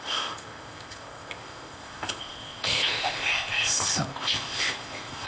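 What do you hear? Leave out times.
Plates, bowls and cutlery clinking and clattering as a meal is dished out.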